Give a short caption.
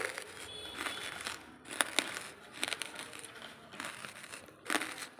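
Dry lumps of charcoal crunching: irregular sharp crunches, several louder ones scattered through.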